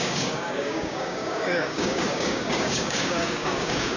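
Boxing gloves smacking leather focus mitts in quick punches, a couple near the start and a faster flurry in the second half, with a man's voice alongside.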